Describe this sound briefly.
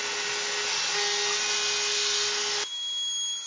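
StepCraft CNC router's spindle starting with a rising whine and cutting MDF, with a shop vacuum running at the bit and a steady high whine throughout.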